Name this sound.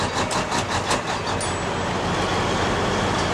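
diesel engine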